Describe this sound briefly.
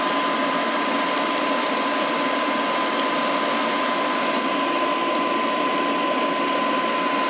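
Forge air blower running steadily, a whir with a constant high whine, forcing air into the burning coal fire.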